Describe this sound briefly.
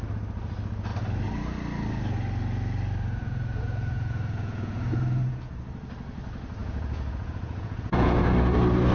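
Suzuki GS150 motorcycle's single-cylinder engine running steadily at low revs.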